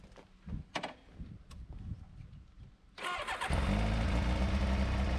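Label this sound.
motorcycle engine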